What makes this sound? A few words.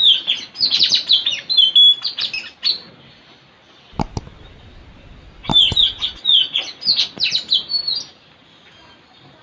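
parrot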